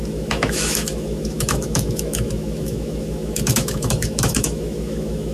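Typing on a computer keyboard: irregular runs of soft key clicks over a faint steady hum.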